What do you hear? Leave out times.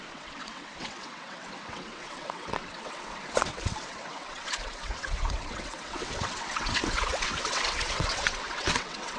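A shallow creek running over stones.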